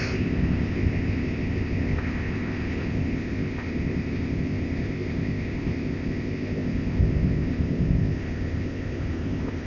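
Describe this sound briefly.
Steady low rumble of a car engine idling, heard from inside the car's cabin.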